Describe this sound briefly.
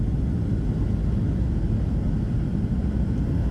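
Steady low rumble of a jet airliner's cabin noise on approach to landing: engines and airflow over the wing with the flaps extended.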